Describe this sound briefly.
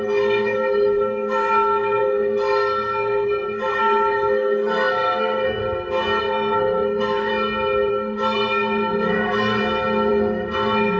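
Lund Cathedral's church bells ringing for High Mass.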